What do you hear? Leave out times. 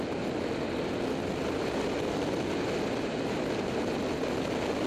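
Motorcycle riding at a steady speed: a constant rush of wind over the action camera's microphone mixed with the engine's drone.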